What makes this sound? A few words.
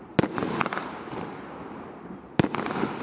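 fireworks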